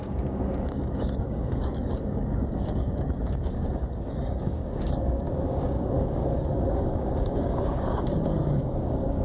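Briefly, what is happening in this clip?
Regional jet cabin noise just after touchdown: a steady rush of jet engines and airflow as the aircraft decelerates on the runway.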